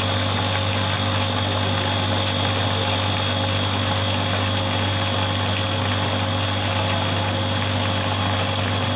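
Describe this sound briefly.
Liquid simmering in a metal wok around a whole fish, with faint bubbling over a steady low hum.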